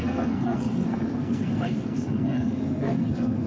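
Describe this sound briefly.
Bus interior while moving: a steady low engine and road rumble, with muffled voices of people talking in the background.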